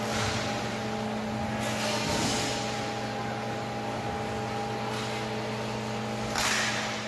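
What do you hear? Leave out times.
Inline roller hockey play: skate wheels rolling and scraping on the rink floor, with sticks and puck giving occasional sudden knocks and clacks.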